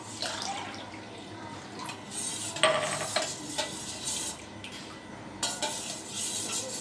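Metal spoon stirring and scraping around a stainless-steel bowl of mango pulp and water, with clinks against the bowl; the loudest knock comes about two and a half seconds in.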